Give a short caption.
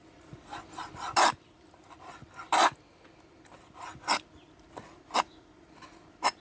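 Kitchen knife cutting squid on a cutting board.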